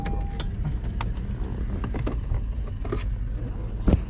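Steady low rumble of a Honda car's engine and road noise heard from inside the cabin, with scattered light clicks and jingles of keys.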